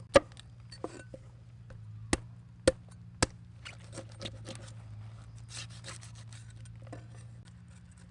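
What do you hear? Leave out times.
Cleaver scaling and chopping whole fish on a wooden chopping board.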